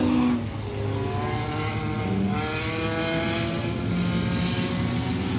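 Several stock-car engines racing on a dirt oval, with engines revving up in rising pitch about a second in and holding high for a couple of seconds.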